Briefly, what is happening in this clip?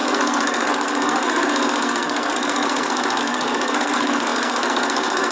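Domestic sewing machine running fast and steady, its needle stitching through a layered quilt under a free-motion quilting foot.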